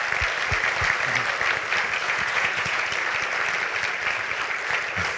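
An audience applauding, a dense, steady clapping that eases off slightly near the end.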